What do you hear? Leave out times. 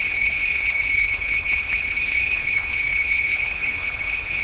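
Space heater running in the background: a steady hum with a constant high whine.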